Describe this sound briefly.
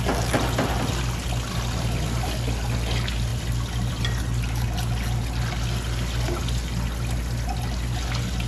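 Kitchen tap running steadily onto a wet wooden cutting board and into a stainless steel sink, with a few sharp knocks as a knife works an eel pinned on the board.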